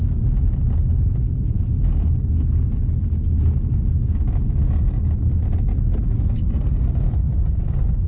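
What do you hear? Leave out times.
Car driving on a gravel road, heard from inside the cabin: a steady low rumble of engine and tyres, with faint scattered ticks from the road surface.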